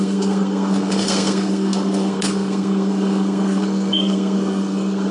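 Baby bottle boiling in water in the kitchen: a steady low hum under a hiss, with a few faint clicks.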